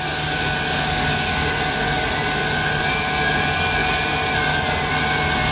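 Hot air rework gun blowing a steady stream of hot air onto a small SMD protection diode to desolder it, with a steady hum under the air noise.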